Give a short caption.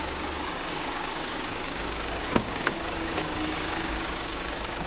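Isuzu Elf minibus engine running at idle under a steady rushing noise.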